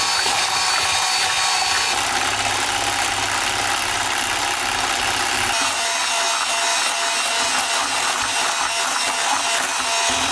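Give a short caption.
Electric hand mixer running steadily on its lowest speed, its twin beaters whirring through a thick cream-cheese batter in a glass bowl.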